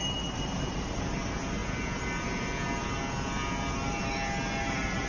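Boom truck crane's hydraulic winch running steadily, a buzzing whine with several steady tones, as the new wire rope is spooled onto its drum.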